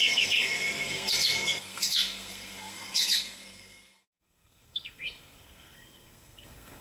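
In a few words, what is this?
honeyeater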